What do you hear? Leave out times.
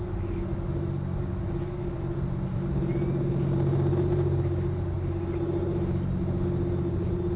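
A steady low droning rumble made of several held low tones, like a motor or equipment hum, with a few faint short high chirps scattered through it.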